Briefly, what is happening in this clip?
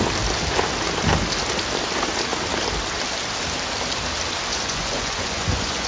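Heavy rain pouring steadily, cutting in suddenly.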